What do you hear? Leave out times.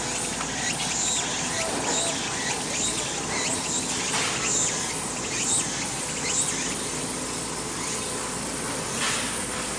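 Outdoor ambience: steady insect buzzing with many short, high chirps scattered through it, over a low steady rumble.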